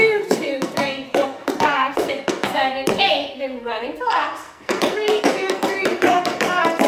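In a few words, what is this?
tap shoes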